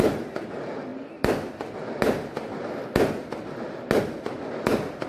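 Aerial fireworks bursting overhead: a sharp bang roughly once a second, about six in all, each trailing off before the next.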